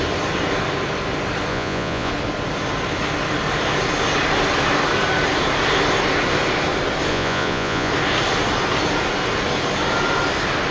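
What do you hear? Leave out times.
An Airbus A330-300 airliner's Rolls-Royce Trent 700 turbofan engines running at low taxi thrust as the aircraft taxis. The engine noise is steady and even throughout.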